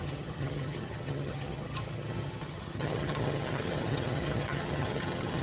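Chopped vegetables and butter sizzling in a frying pan as a wooden spatula stirs them, with light scrapes of the spatula against the pan. The sizzle gets louder about three seconds in.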